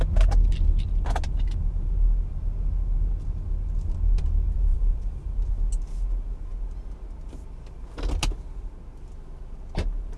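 Car-cabin road and engine rumble while driving, which drops off about halfway through as the car slows and pulls up. A few sharp clicks and knocks from inside the car, the loudest about 8 seconds in.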